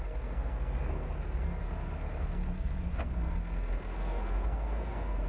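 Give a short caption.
UAZ-469 engine running as the vehicle drives over rough ground.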